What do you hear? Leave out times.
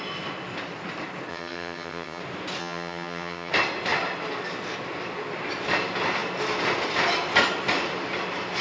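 Yellow JR West electric multiple-unit train (Okayama depot set B17) approaching and running past, growing steadily louder, its wheels clicking and clattering over rail joints and points.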